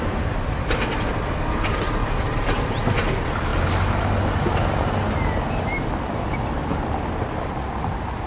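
Outdoor street ambience: a steady, noisy rumble of distant traffic or machinery. A few sharp clicks come in the first three seconds, and faint short chirps are heard now and then.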